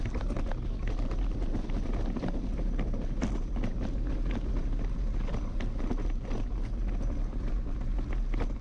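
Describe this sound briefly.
Mountain bike ridden over a rough, leaf-covered dirt trail, heard through an action camera: steady wind rumble on the microphone with frequent rattles and knocks from the bike going over bumps.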